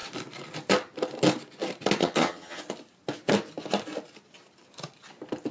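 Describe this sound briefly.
Small retail packaging being cut open with a blade by hand: irregular sharp snips and clicks.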